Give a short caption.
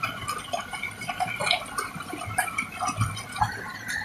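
Shallow water in a flooded field splashing and dripping: a dense run of small clicks and splashes over a steady outdoor hiss, with one sharper click late on.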